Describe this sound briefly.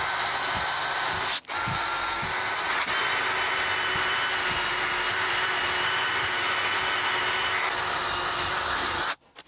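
Cordless power drill spinning a wire brush against a lawnmower engine's cylinder block, cleaning off grime: two long steady runs with a motor whine, broken by a few short bursts in between.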